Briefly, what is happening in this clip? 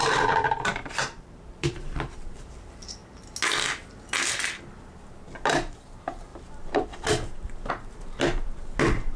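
Irregular clicks, snaps and clinks of hard plastic and metal action-figure parts being fitted and handled, armor pieces snapping onto a metal-frame mecha figure.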